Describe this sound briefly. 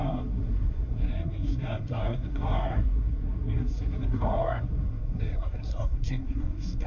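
A man talking over the steady low rumble of a car being driven, engine and road noise heard from inside the cabin.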